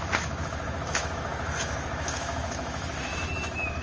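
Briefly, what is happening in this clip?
A few sharp chops at uneven intervals, a bolo cutting through weeds and stalks.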